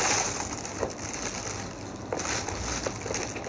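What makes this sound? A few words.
paper packaging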